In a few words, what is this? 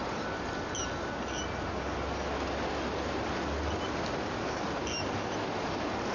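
outdoor ambience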